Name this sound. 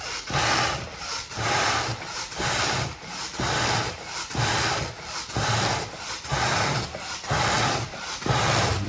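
bellows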